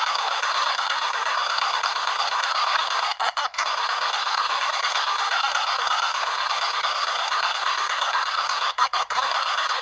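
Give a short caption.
P-SB7 spirit box sweeping through radio stations, heard through an external speaker: a steady, loud hiss of radio static.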